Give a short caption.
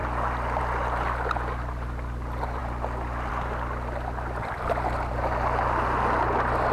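Sea waves surging against shoreline rocks.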